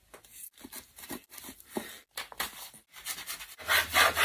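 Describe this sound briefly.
Wooden sword blank being worked by hand: a few quiet, scattered scraping strokes.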